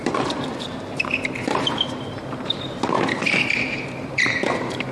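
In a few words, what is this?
tennis ball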